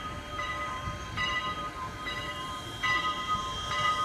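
Strasburg Rail Road No. 89, a 2-6-0 steam locomotive, ringing its bell steadily as it starts its train, a stroke a little under every second, over slow exhaust chuffs from the stack.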